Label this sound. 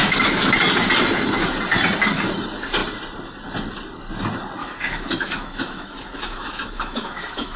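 train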